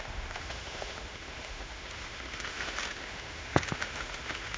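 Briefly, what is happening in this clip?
Rain falling steadily.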